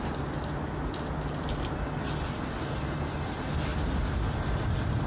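Sandpaper on a hand sanding block rubbing back and forth over body filler (Bondo) on a car tailgate, a dry rasping scrape.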